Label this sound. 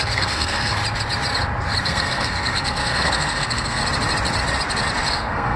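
RC truck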